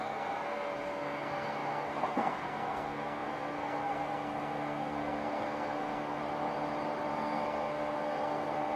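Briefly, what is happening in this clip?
Running noise inside a JR East E235-1000 series commuter train at speed: a steady rumble of wheels on rail, with steady humming tones from the running gear.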